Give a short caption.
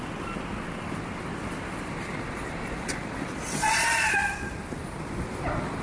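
Steady city street traffic noise.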